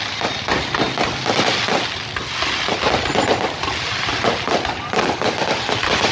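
Aerial fireworks display: shells bursting in a dense, irregular string of bangs and crackles with no real break.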